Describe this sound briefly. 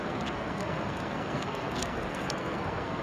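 Steady wind rushing over the phone's microphone, buffeting in the low end.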